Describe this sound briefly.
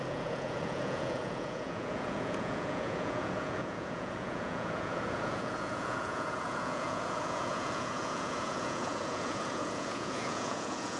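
Parked semi trucks' diesel engines idling, a steady rumble.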